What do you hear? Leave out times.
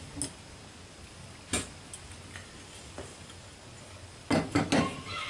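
A quiet stretch with a few faint ticks.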